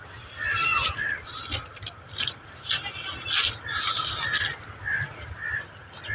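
Footsteps and donkey hooves crunching and scuffing in dry grass and fallen leaves, with a few sharp crunches standing out. Birds chirp in short repeated notes behind them.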